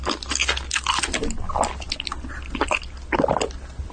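Close-miked chewing and crunching of a bagel egg sandwich: a steady run of short bites and chews, loudest about one and a half seconds in.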